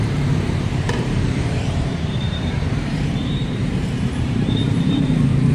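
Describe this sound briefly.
Steady road traffic noise, a continuous low rumble of passing vehicles, with a couple of faint clicks.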